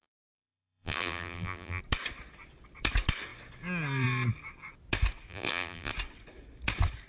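Shotgun fired about nine times in quick succession, starting about half a second in, some shots in close pairs. A man's voice gives a short falling shout in the middle, and there are a few short repeated calls near the end.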